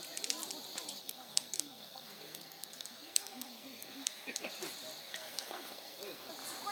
Kadogawa, Miyazaki, Japan - Before Bedtime at a Campsite in Miyazaki
I don't remember the name of this campsite, but I made this recording while waiting for the embers of our fire to die down and kids to calm down and go to bed.
宮崎県, 日本